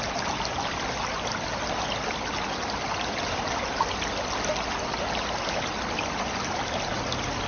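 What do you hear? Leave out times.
Steady rush of flowing water, like a stream running over stones, with small splashy ticks scattered through it.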